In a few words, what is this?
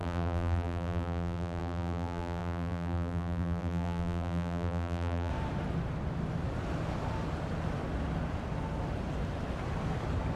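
waves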